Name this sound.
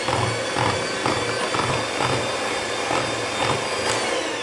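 hand mixer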